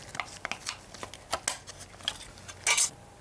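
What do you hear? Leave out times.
Small hard model-car parts being handled and set down on a tabletop: a series of sharp clicks and taps.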